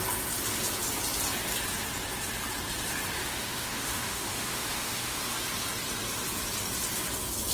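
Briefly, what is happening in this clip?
Shower running steadily, its water filling an instant-noodle bowl held under the spray.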